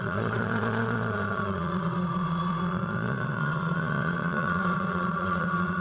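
DJI Phantom quadcopter's electric motors and propellers buzzing steadily in flight, heard close up from the GoPro mounted on it; the pitch of the hum wavers a little as the motors speed up and slow down.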